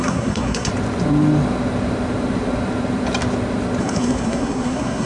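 A few scattered computer keyboard key clicks over a steady low hum.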